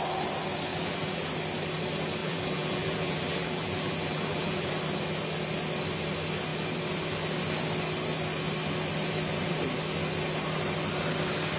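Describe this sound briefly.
CNC router (AccTek AKM1325C) running: a steady spindle whine over hiss.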